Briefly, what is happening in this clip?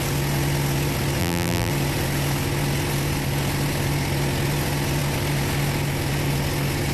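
Pressure washer engine running steadily with a constant hum, under the hiss of a rotary surface cleaner's water jets on block paving.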